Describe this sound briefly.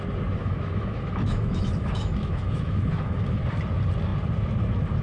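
Chairlift ropeway running.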